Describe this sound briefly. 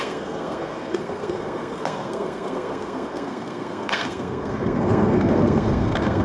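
Baseball bat hitting pitched balls in batting practice.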